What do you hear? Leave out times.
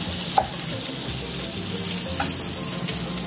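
Oyster steak and chunks of carrot, beet and onion sizzling steadily in a hot cast-iron skillet over a gas flame, searing at high heat. A few faint clicks.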